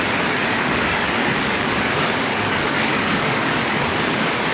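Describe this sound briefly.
Heavy tropical-storm rain pouring steadily and splashing onto floodwater.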